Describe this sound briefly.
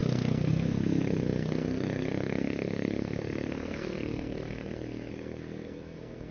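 Street traffic: motor vehicles driving past close by, engines and tyre noise rising and falling.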